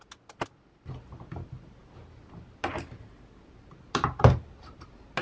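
Small screwdriver clicking and knocking on screws and the metal front plate of a planar loudspeaker panel as the screws are undone: a run of light clicks in the first second, then a few sharper knocks, the loudest about four and a half seconds in.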